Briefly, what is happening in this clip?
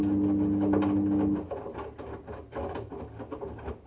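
LG front-loading washing machine tumbling its drum through water on a wash cycle: the motor hums steadily over water sloshing.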